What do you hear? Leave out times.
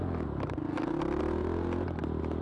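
Trail motorcycle engine revving up and down under changing throttle.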